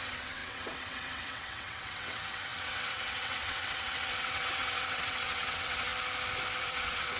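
Small electric motor whirring steadily: a continuous high whir with a steady hum beneath it, getting slightly louder about two and a half seconds in.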